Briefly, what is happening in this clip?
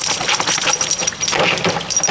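A Brittany spaniel digging with its front paws in shallow water in a plastic kiddie pool, making fast, repeated splashing strokes.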